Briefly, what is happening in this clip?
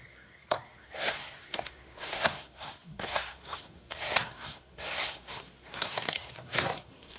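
Orange slime with a dried, cracked crust being broken and kneaded by hand: the crust crunches and tears, and the slime gives a dense, irregular run of sticky pops and crackles as it is squeezed and stretched.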